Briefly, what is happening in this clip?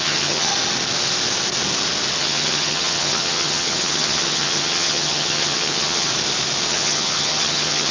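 Loud, steady hiss spread evenly across the whole range: the noise of an old videotape recording, with no other sound standing out above it.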